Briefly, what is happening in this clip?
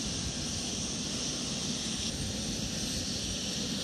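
Convair 580's Allison turboprop engines running on the ground.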